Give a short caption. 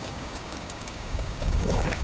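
Cardboard box being opened by hand: scissors snip through the packing strap and tape, giving a scatter of sharp clicks and snaps.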